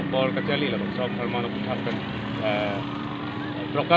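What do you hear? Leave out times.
Speech in short phrases.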